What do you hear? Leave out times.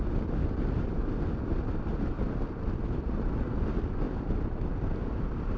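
Steady wind rush and road noise from a Kawasaki Versys 650 ridden at highway speed, with the parallel-twin engine under the wind.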